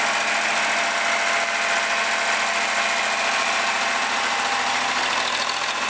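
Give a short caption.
Vintage road roller's engine running at a steady, even speed as the roller creeps slowly forward.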